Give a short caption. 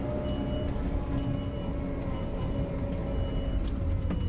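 Kramer KT407 telehandler's diesel engine running, heard from inside the cab.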